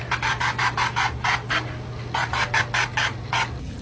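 Quick rhythmic rustling strokes, about five a second, in two runs with a short pause in the middle, over a steady low hum: fabric of a long-sleeved top being pulled on and adjusted.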